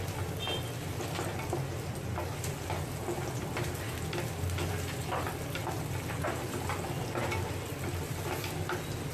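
Chopped red onions sautéing in a nonstick frying pan, a steady sizzle, stirred and tossed with two wooden spatulas that tap and scrape against the pan many times.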